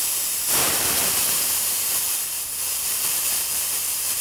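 High-pressure air hissing out of the bleed valve on a Daystate 4500 psi 110-volt airgun compressor's fill line, venting the residual pressure left after filling a tank to about 4,500 psi. The hiss is loud and steady, surges briefly about a second in, then slowly tapers off.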